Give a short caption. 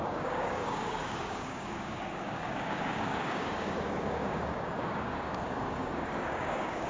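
Passing road traffic, including a fire department Chevrolet Tahoe SUV: engine and tyre noise swelling and fading several times as vehicles go by, with no siren.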